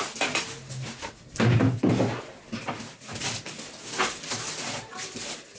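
A sudden clunk about one and a half seconds in, with a second, softer knock right after: a stainless steel mixing bowl set down on a steel worktop. Faint scrapes and clicks otherwise.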